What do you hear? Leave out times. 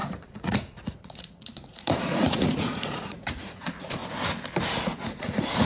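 Unboxing: scissors cutting packing tape and plastic straps on a cardboard box, tape tearing, and a clear plastic bag crinkling as the packed stepper is pulled out, with scattered knocks of cardboard.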